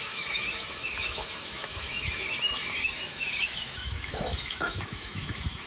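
Fingers scraping wet ground spice paste off a stone grinding slab and into a small steel bowl, with small clinks of the bowl and one sharp clink about four and a half seconds in. Birds chirp throughout.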